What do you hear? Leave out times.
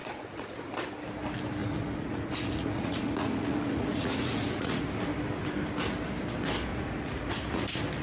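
Small knife blade slitting and scraping through packing tape along a cardboard box's seam: a string of irregular scratches and ticks.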